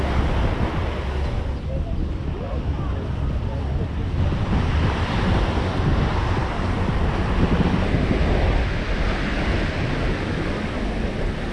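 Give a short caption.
Beach ambience: gentle surf washing on the shore and a steady wind buffeting the microphone, with the chatter of a crowded beach beneath.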